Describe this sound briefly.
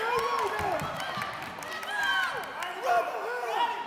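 Many spectators shouting encouragement at once in a gym hall, voices overlapping and echoing, with a few sharp thumps among them.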